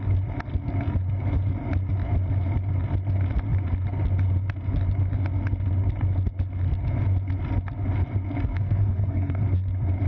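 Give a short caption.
Steady, loud rumbling ride noise from a seat-post-mounted GoPro on a moving bicycle: wind over the camera microphone and vibration from the concrete path coming through the mount.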